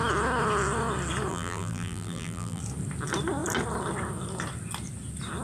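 A cat gives a drawn-out, wavering call lasting about a second and a half at the start. Then a kitten chews and crunches fish bones off a plate, with a few sharp clicks, the loudest shortly past the middle.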